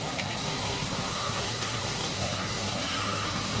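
A faint, thin tone that slowly rises and then falls in pitch over about four seconds, above a steady low rumble.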